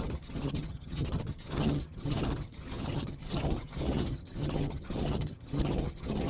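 Tip of a white cane scraping across an outdoor mat in even, repeated strokes, about two or three a second.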